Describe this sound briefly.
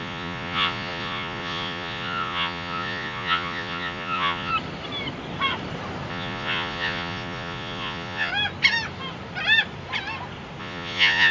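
Laughing gulls calling.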